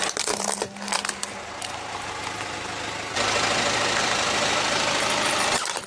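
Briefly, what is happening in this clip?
A car tyre rolling onto plastic toys and plastic bottles and crushing them, with sharp cracking and crunching over the car's engine running. The segments change suddenly several times, each with its own cluster of cracks.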